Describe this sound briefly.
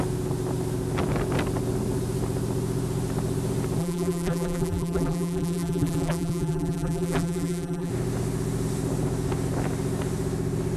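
A canal passenger boat's engine drones steadily at cruising speed.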